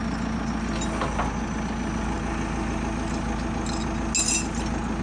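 JCB backhoe loader's diesel engine idling steadily. A short metallic clink from the lifting chain hooked to its bucket comes about four seconds in.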